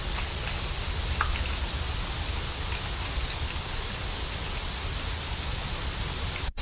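Steady outdoor hiss and low rumble picked up by the nest webcam's microphone, with a few faint ticks in the first half. The sound drops out for an instant about six and a half seconds in, then comes back slightly louder.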